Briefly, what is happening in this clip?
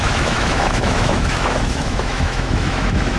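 Strong wind buffeting the microphone: a steady rushing noise with heavy low rumble and small gusts.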